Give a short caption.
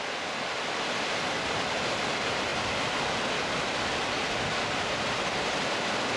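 Fall River's waterfall rushing over stepped rock ledges.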